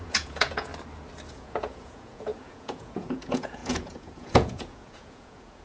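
Scattered light clicks and knocks from hands handling a power cable and the drive belt on a metal lathe headstock, with the loudest knock about four seconds in.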